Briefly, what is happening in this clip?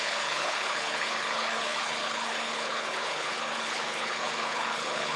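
Stock garden tractor's engine running hard at steady high revs under the load of a pull, a loud, even drone through its open upright exhaust stack.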